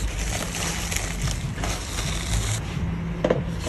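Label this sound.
cling film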